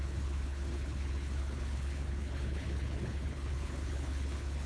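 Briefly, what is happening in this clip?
Steady drone of a small motorboat's engine running underway, with water rushing past the hull and wind on the microphone.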